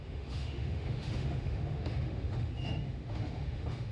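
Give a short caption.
Empty flatbed freight wagons and a brake van rolling past, steel wheels knocking over rail joints over a steady low rumble, with a couple of brief high wheel squeals.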